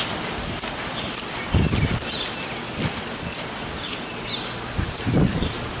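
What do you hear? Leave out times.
Horse's hooves thudding and scuffing in soft arena dirt as it lopes and spins.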